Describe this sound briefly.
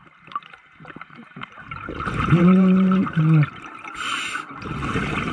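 Scuba breathing through a regulator underwater.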